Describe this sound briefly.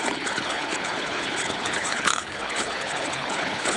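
Steel wheels of a 7.5-inch gauge riding car rolling along the track: a steady rumble and rattle with many sharp, irregular clicks over the rails.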